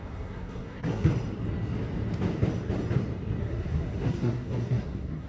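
Subway train running on the rails, a steady rumble with frequent clattering clicks from the wheels. It gets louder about half a second in.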